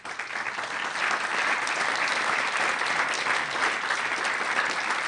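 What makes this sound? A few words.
audience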